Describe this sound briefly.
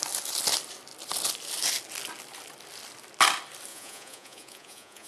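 Clear plastic wrapping crinkling and tearing as it is pulled off a DVD case, in a run of short rustling bursts.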